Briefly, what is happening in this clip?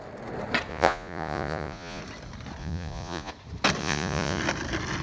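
Skateboard wheels rolling over rough concrete, broken by several sharp clacks of the board as it is popped and landed.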